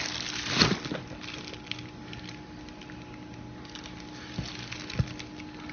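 Plastic wrapping crinkling as it is pulled off a leather handbag's handles, loudest just under a second in. It then goes quiet apart from two soft knocks.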